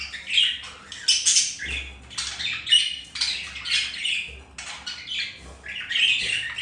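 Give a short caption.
Budgerigar chatter: a fast, unbroken stream of squawks, chirps and warbling.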